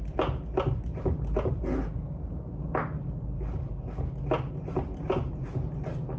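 Chef's knife slicing cucumber on a wooden cutting board: about ten irregular chops, each a short knock of the blade through the cucumber onto the board, with a brief pause partway through.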